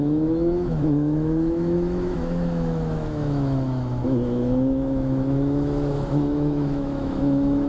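Kawasaki Z900's inline-four engine accelerating: rising pitch, broken by upshifts about a half, two and four seconds in. It then runs steadily at cruising speed, rising slightly again near the end.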